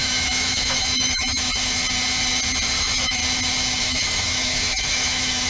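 Small Dremel-type rotary tool with a grinding stone running at a steady high speed, an even whine, as it grinds grooves into an aspen walking stick.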